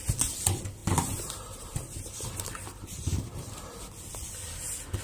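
Handling noise of light clicks, taps and rustling as cables and a plastic drone battery are picked up and set down.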